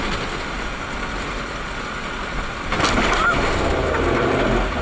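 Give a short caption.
Steady engine and tyre noise inside a car driving on a wet road, picked up by a dashcam.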